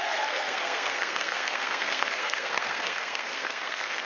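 Audience applauding steadily, with one voice calling out briefly at the start.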